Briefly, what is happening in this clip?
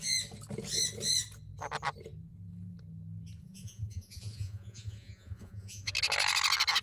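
Sun conures squawking.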